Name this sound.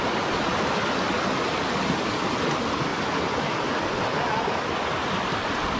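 water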